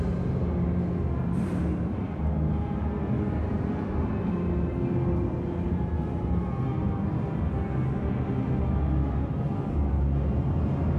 berlin, john-foster-dulles-allee: haus der kulturen der welt - the city, the country & me: lobby of house of the cultures of the world
lobby during a concert of giant sand at wassermusik festival
the city, the country & me: august 5, 2011
Berlin, Germany, 5 August 2011, 21:02